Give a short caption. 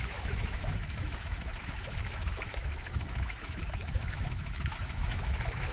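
Small waves lapping and trickling among the shoreline rocks, under a steady low rumble of wind on the microphone.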